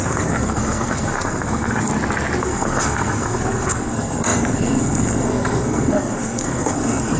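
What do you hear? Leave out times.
Jackfruit simmering in coconut milk in a pot: a steady bubbling with many small pops. A few sharper clicks stand out.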